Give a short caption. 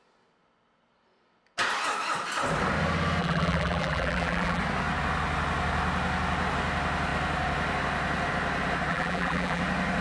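2017 Harley-Davidson Ultra Classic's Milwaukee-Eight 107 V-twin with an S&S exhaust being started.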